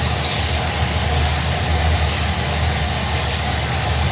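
Frying pan sizzling steadily: canned mackerel in miso frying in olive oil with garlic and chili, with faint fine crackles over a low steady hum.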